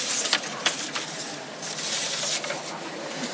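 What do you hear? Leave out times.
Ambience of a large hall: a steady murmur with faint, indistinct voices and a few small clicks and knocks, such as papers or a microphone being handled.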